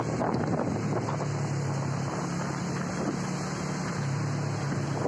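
Wind rushing over the microphone of a moving vehicle, over a steady low engine drone from the traffic on the road.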